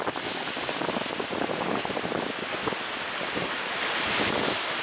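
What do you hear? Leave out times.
Rough sea surf breaking and foaming over rocks, with wind buffeting the microphone in repeated gusts.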